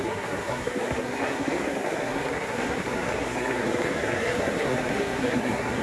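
Steady drone of a running vehicle heard from inside, an even rumble with a faint steady hum.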